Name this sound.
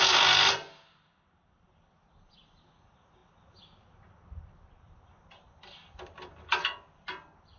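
impact wrench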